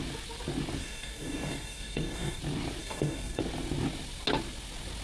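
Spatula stirring and scraping coconut cream cooking down in a metal wok, the separated coconut oil bubbling and sizzling. It comes with a few sharp knocks of the spatula against the wok, the loudest about four and a half seconds in. The oil has separated from the browned solids, the late stage of making coconut oil.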